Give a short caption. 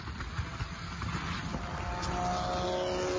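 2007 Volkswagen Jetta 2.5's inline five-cylinder running through a catless, straight-piped exhaust while driving, with road and wind noise.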